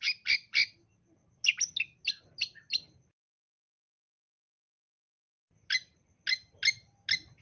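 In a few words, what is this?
shrike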